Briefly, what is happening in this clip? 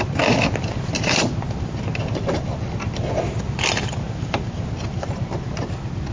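Light clicks and rustles of bamboo slats being handled and tied onto a bamboo frame.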